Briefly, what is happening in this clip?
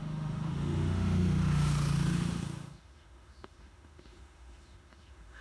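Two vehicles pass.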